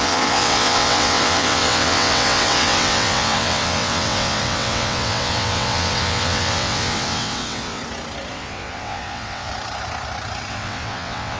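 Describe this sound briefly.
International ProStar semi truck's diesel engine idling steadily, heard close up at the open engine bay.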